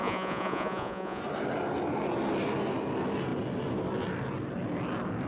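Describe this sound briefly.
Aircraft flying over an airfield.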